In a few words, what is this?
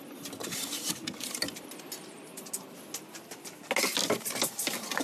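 tailgate, wood handling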